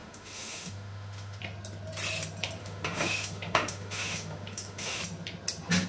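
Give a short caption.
Hand peeler scraping a raw carrot into thin strips that drop into a plastic bowl: a run of short, irregular scraping strokes.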